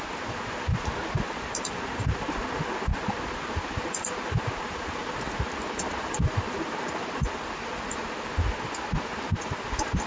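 Irregular dull low thumps, about one or two a second, and a few faint sharp clicks over a steady background hiss.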